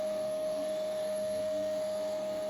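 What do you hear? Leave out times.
Canister vacuum cleaner running.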